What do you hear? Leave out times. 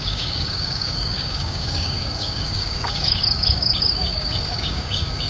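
Insects shrilling in a steady high-pitched drone.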